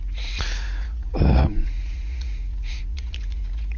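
Keystrokes on a computer keyboard as a word is typed into a web form, over a steady low electrical hum. About one and a half seconds in, a short, loud mouth noise close to the microphone stands out above the typing.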